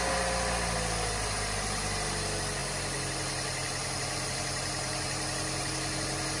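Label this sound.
car engine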